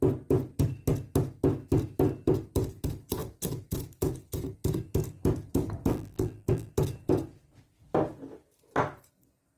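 Stone mortar and pestle pounding dried whole spices (star anise, cloves, alligator pepper): a steady run of sharp strikes, about three to four a second, then two slower strikes near the end.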